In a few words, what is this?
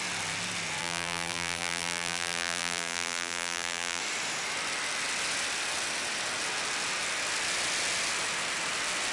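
tractor engine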